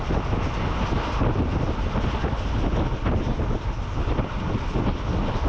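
DEMU train running, a loud steady rumble with heavy wind buffeting the microphone.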